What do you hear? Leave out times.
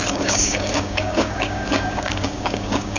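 Close-miked chewing and biting of crunchy raw food, fresh vegetables and papaya salad, with sharp crunches coming irregularly.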